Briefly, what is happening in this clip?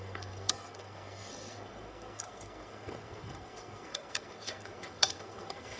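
Metal fork clicking and scraping against a plate as noodles are scooped up, with close-up chewing and sharp mouth clicks as they are eaten.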